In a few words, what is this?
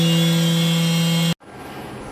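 milling machine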